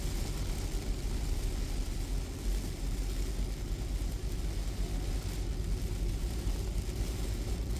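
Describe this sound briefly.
Steady road and engine rumble inside a moving car's cabin, with heavy rain beating on the windshield and roof during a downpour.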